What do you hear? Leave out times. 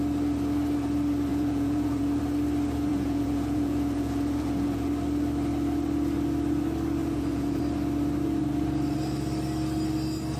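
PC120 hydraulic excavator's diesel engine running steadily under hydraulic load as the bucket swings and tips out concrete, heard from inside the cab.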